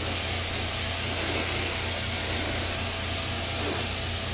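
Spray paint hissing steadily as a first light dusting coat of silver goes on, with a low steady hum underneath.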